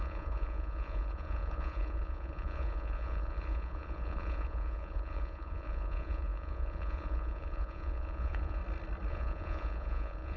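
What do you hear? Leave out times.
Steady rush of wind and road rumble on a GoPro Hero4's microphone carried along on a moving fixed-gear bicycle, loud and heaviest in the low rumble.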